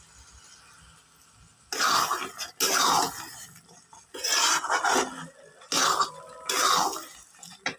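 Flat spatula scraping and stirring thick fish curry around a metal kadai, about five wet strokes, mostly in pairs, starting about one and a half seconds in, with a short knock near the end.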